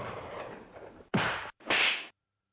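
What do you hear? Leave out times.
Staged play-fight noises.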